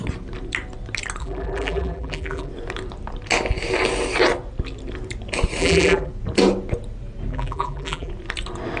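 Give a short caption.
Close-miked chewing and wet mouth sounds of a man eating oily mutton curry and rice by hand, with many small clicks and smacks.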